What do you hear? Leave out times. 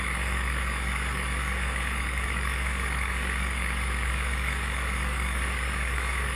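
Paramotor engine and propeller running at a steady cruising throttle in flight, mixed with wind rushing over the camera.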